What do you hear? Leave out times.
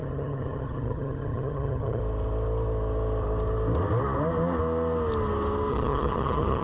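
Lynx RS 600 snowmobile engine running at a steady pitch.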